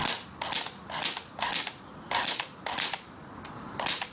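BB gun firing seven sharp shots, the first four about half a second apart, the rest more spaced out.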